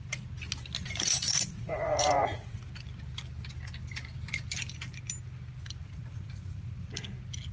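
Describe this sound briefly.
Steel tie wires being twisted around rebar with a hand tie-wire twister: scattered small metallic clicks and clinks over a steady low hum.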